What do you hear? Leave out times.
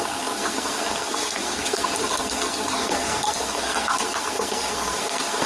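Nehari broth simmering in an open aluminium pressure-cooker pot: faint bubbling with small irregular pops over a steady faint hum.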